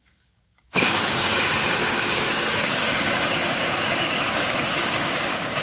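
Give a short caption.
Power Wheels Jeep's electric drive running as its paddle-studded rear wheels churn and splash through water, a steady noisy rush with a faint whine.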